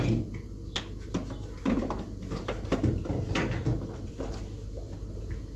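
Irregular light knocks and clatter of objects being handled, loudest at the very start and again about one and a half seconds in.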